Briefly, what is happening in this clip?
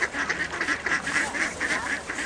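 A flock of waterbirds, mallards among them, quacking and calling.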